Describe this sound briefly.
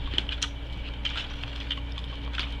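Aluminium foil crinkling in short, irregular crackles as fingers pick through it.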